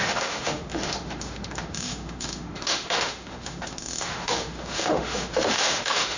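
Irregular clicks, rattles and plastic crinkling as small accessories in plastic bags are handled and taken out of a polystyrene foam packing tray.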